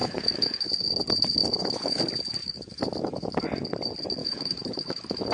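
Spinning reel being cranked with fast, uneven clicking as a hooked carp that is still fighting is reeled in close to the bank.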